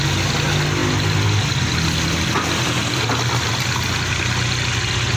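Diesel engine of a tractor idling steadily with a low, even hum.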